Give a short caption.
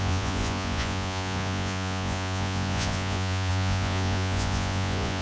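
Steady rush of a fast-flowing river.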